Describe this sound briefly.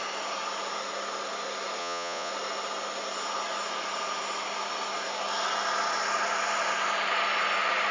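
Columbo 5 hp CNC router spindle motor running steadily at about 200 Hz from its inverter: a steady hum under the loud whir of its noisy cooling fan.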